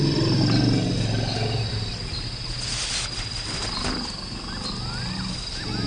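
African elephant's low rumbling call, a long one near the start and a shorter one near the end, over a steady high insect trill.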